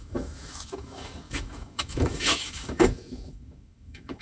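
Rustling and scraping of RV air-conditioner ductwork being handled and pushed into place, with one sharp knock about two and a half seconds in and a few faint clicks near the end.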